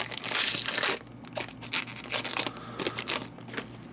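Plastic-foil wrapper of a 2008 Upper Deck Spectrum baseball card pack crinkling and tearing as the pack is opened, loudest in the first second. It is followed by fainter swishes and ticks of the cards being handled and flipped.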